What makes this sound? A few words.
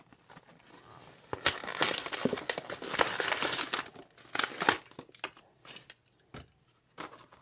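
blister pack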